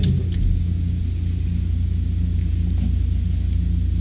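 Steady low hum from the recording setup, with no speech and a few faint ticks.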